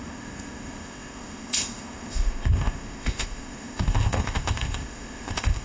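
Typing on a computer keyboard: one sharp click about one and a half seconds in, then a quick, irregular run of keystrokes with dull thumps that stops about five and a half seconds in, as a short command is typed and entered.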